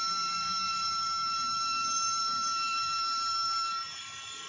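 Maxxtrax 40 mm turbo RC cooling fan spinning fast: a steady, high, jet-like whistling whine over a rush of air. About four seconds in the whine drops away and the sound gets quieter.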